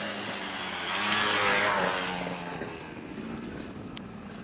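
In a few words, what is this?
dirt bike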